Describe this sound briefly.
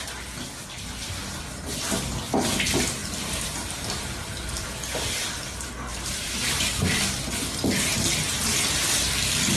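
Handheld shower head running, spraying water over a dog's coat and the shower floor.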